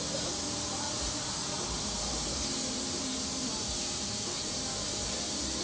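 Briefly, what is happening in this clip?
Air-fed spray gun shooting thinned Raptor bed liner onto a jetski hull, a steady loud hiss.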